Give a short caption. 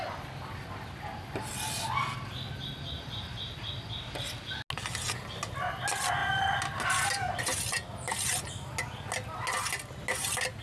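Chickens clucking and a rooster crowing in the background.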